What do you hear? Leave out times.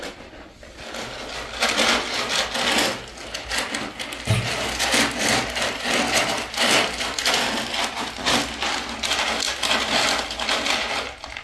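Cat eating from a bowl.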